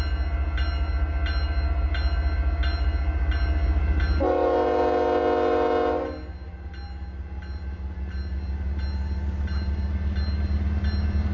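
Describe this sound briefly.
Union Pacific freight train's diesel locomotives rumbling low and growing louder on approach.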